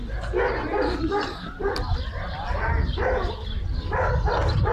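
A dog barking repeatedly in short barks, over a low steady rumble.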